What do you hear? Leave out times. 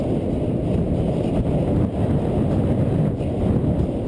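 Loud wind buffeting over the camera's microphone during a fast downhill bicycle ride, a dense, fluttering rush with no voices.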